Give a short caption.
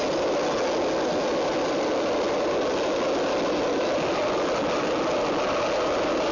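Home-built turbocharger gas turbine running steadily under combustion.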